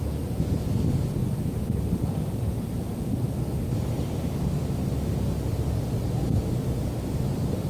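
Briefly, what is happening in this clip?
Wind on the camera microphone.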